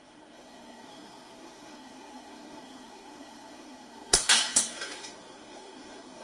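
Quick Anneal induction case annealer humming steadily through a heating cycle on a .223 Rem brass case, then a loud metallic clatter of several quick hits about four and a half seconds in as the annealed brass case drops into the stainless steel catch tray.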